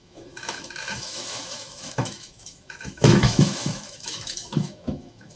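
A plastic bag taped under a ceiling pipe-type exhaust fan rustles and crackles as the fan is worked loose, while animal droppings patter down into it. The uploader suspects the droppings are a bat's. A few sharp knocks come through, the loudest about three seconds in.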